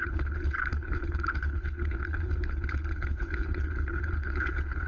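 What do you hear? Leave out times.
Steady, loud rumble and hum of a GT DHI downhill mountain bike rolling fast over a snowy forest trail, picked up by a camera mounted on the front fork, with scattered short knocks from bumps in the trail.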